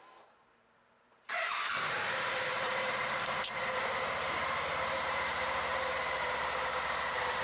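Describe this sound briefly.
Suzuki V-Strom 650's 645 cc V-twin: a click and a short quiet whir as the ignition comes on.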